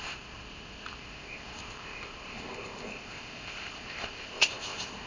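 A mosquito whining faintly close by, its wavering buzz coming and going, followed by two sharp clicks near the end.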